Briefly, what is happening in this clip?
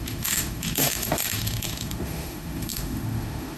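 A cat's paws and claws clicking and scraping on a laptop keyboard while it wrestles a fuzzy toy: irregular taps and short rustles, a few sharper clacks standing out.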